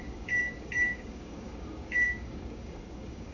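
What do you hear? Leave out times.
GE over-the-range microwave's touch-pad beeping as its buttons are pressed to set the clock: six short, high beeps at uneven intervals, one per key press.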